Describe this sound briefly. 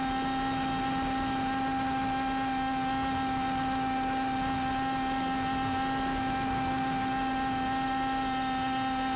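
Beta 1400 RC model plane's motor and propeller running, heard from on board as a loud, steady whine with a rush of air underneath.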